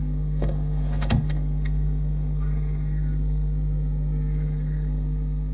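Steady mains hum on a barn-owl nest-box camera's sound, with a sharp knock at the start and two lighter knocks about half a second in as owls move on the wooden nest box. Two faint, short buzzy calls around the middle.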